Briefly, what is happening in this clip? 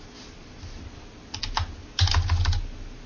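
Computer keyboard typing in short bursts of a few keystrokes.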